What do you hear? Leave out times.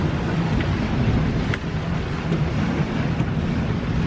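Wind and sea noise rushing around a sailing catamaran's cockpit in strong wind.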